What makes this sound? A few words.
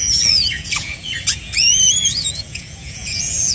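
bird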